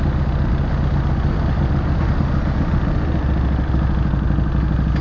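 Harley-Davidson Night Rod Special's liquid-cooled V-twin running at a steady speed, a deep even engine note over a constant rush of noise; the lowest part of the note gets fuller about three seconds in.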